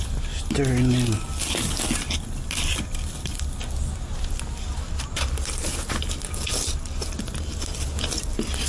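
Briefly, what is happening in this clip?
Wood fire crackling and snapping with scattered sharp pops, as breadfruit roast whole in the embers.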